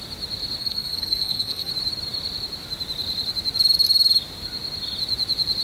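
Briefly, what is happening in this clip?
Crickets chirping in a continuous high, rapidly pulsing trill, with a few short, louder stretches.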